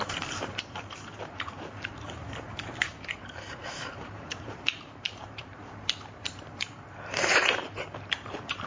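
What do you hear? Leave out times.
Close-up crunching and chewing of raw cucumber.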